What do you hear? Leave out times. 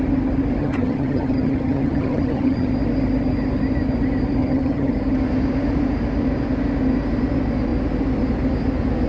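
Ferry machinery running steadily as the ship manoeuvres at the quay: a constant low hum over a rushing noise.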